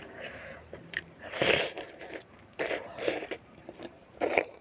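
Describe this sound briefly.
Close-miked eating of crispy fried sepat fish.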